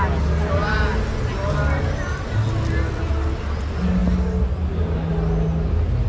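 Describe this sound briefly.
Busy city street ambience: passers-by talking over the low rumble of car engines and traffic.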